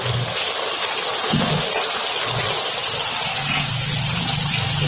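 Chicken keema and peas, with a bowl of water added, simmering in a pan with a steady sizzle. A spatula knocks against the pan twice, about one and a half and three and a half seconds in.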